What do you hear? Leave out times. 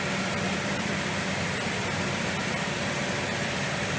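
Steady, unchanging drone of chocolate process-line machinery running: a low motor hum under an even mechanical rush.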